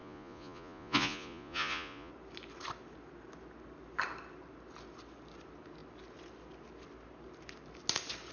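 Fluffy slime stretched and pulled apart by hand, giving scattered sharp, sticky pops and tearing snaps, with a quick cluster of them late on.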